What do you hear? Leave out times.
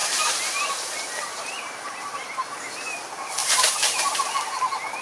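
Chorus of frogs and toads calling from a pond: many short, overlapping chirping calls.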